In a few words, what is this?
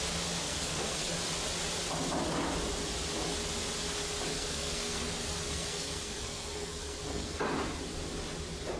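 elevator door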